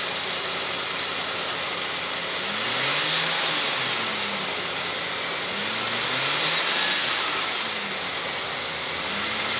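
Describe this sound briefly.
2005 Ford Expedition's V8 engine running.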